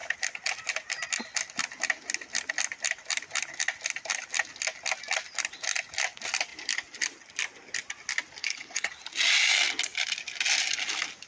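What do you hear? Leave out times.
Plastic Umarex H&K UMP airsoft replica being handled: bursts of rattling and clattering.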